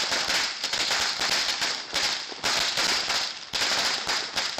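A 4,000-count string of firecrackers going off, a rapid, continuous crackle of small bangs.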